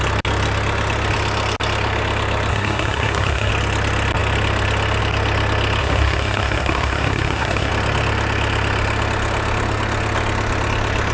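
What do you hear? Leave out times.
International Harvester 574 tractor engine running steadily at idle, started to try out its newly replaced clutch.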